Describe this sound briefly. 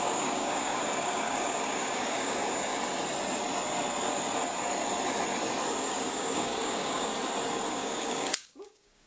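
Handheld torch flame burning steadily on its minimum setting, a loud, even rushing hiss played over wet acrylic paint to bring up cells.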